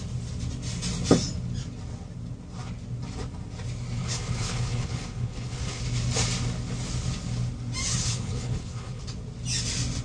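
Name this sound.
clothing rustle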